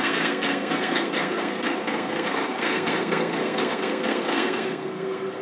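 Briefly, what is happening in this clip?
Roughing gouge cutting a spinning mahogany and spotted gum blank on a wood lathe, truing the octagonal blank round: a loud, continuous rasping cut over a steady low hum.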